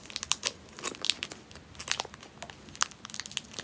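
A candy wrapper crinkling as fingers handle and unwrap it: a quiet, irregular run of sharp crackles.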